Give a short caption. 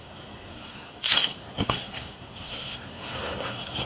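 A backpack being taken off: a few sharp clicks as its strap buckles are undone.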